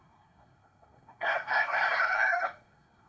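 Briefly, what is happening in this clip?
White splash Brahma rooster crowing several times.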